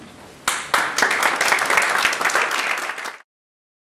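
Audience applauding, starting about a second in and cut off suddenly after a few seconds.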